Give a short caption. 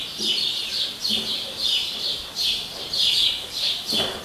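A continuous chorus of rapid, high-pitched pulsing calls.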